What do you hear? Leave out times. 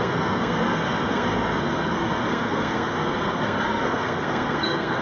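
Freight train of tank wagons rolling past on the rails.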